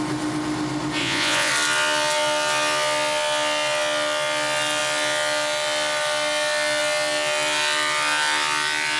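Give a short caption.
Stationary jointer running with a steady motor and cutterhead hum.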